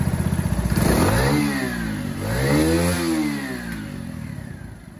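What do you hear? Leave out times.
Gilera GX1 Sport mini bike engine idling steadily.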